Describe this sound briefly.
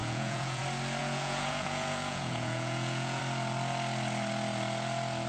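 Lifted mud-bog truck's engine running hard at high revs as it churns through a mud pit.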